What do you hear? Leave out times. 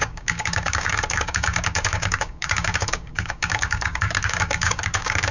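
Typing on a 1986 Apple Desktop Bus Keyboard (658-4081).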